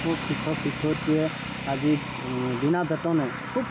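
A man speaking Assamese into reporters' microphones, in short phrases with brief pauses, over a steady low background hum.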